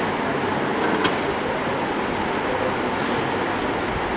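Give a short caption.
Steady background room noise, a continuous hum and hiss, with scattered light clicks and knocks.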